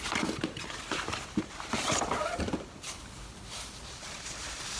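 Cardboard box being handled and opened, with a quick run of taps and knocks in the first three seconds, then soft rustling as the fabric makeup bag is handled.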